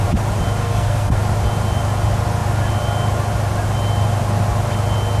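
Light aircraft's piston engine running steadily at low power, a low even hum. A faint high beep comes about once a second, and there are two short knocks early on.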